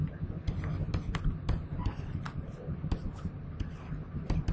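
Irregular sharp clicks and knocks, a few to several a second, over a steady low hum, with faint voices in the background.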